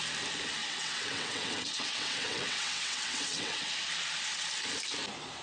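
Hands rubbing and swishing soaked rice grains in water in a large stainless steel bowl, a light hand-rub before cooking. Wet swishing over a steady hiss, with a few sharper splashes about two, three and a half and five seconds in.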